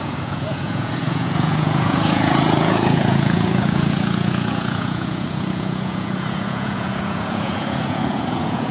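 Engine noise from a passing motor vehicle, growing louder about one and a half seconds in, loudest about two and a half seconds in, then fading, over a steady low engine hum.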